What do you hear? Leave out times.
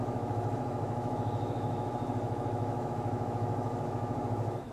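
AQUA AQW-GS70H 7.0 kg top-loading washing machine running its spin cycle: a loud steady motor hum with a whine.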